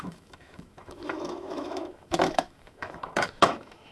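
Fingers working a programming-cable plug into the side jack of an Anytone D578UV mobile radio: a few sharp plastic clicks and knocks, the loudest in the second half, with a stretch of scraping and rubbing about a second in.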